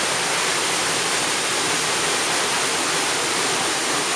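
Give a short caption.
Large waterfall pouring close by: a steady, unbroken rush of falling water.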